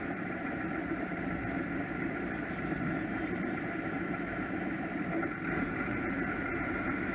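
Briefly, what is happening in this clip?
Offshore powerboat engines idling, a steady even sound with no revving.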